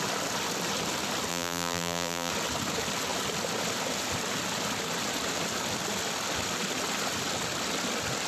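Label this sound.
waterfall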